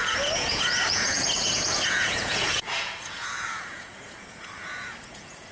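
Outdoor ambience with birds calling: short repeated calls and a fast high trill. The background noise drops away suddenly about three seconds in, leaving fainter calls.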